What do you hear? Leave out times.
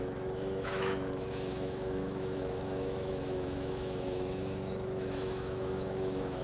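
Small motor belt-driving a miniature rice huller, running with a steady hum.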